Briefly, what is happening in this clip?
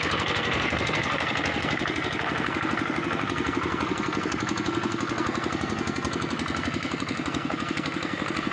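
Kubota RD65 single-cylinder diesel engine of a two-wheel hand tractor running steadily under load as it works a flooded rice paddy, a rapid, even pulsing beat.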